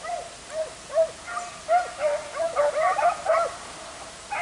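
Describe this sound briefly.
Basset Fauve de Bretagne hounds giving tongue on a rabbit's scent.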